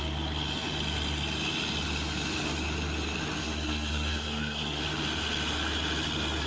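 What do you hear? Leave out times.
Passenger train coaches rolling slowly past under a steady low diesel drone.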